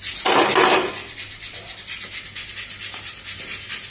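Two quick rubbing strokes about half a second in, a rag wiped over the bare metal engine crankcase, then only faint workshop background.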